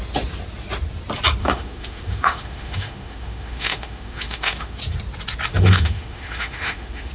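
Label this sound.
handling noise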